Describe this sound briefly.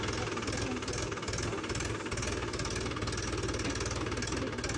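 Tractor engine running steadily with a fast, even chugging beat.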